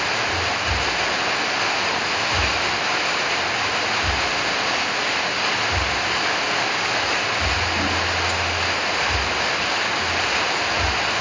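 A steady, even rushing hiss, with soft low thumps every second or so.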